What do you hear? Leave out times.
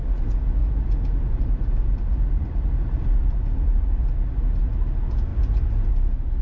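Steady low rumble of a Troller 4x4 being driven slowly on town streets, heard from inside the cabin.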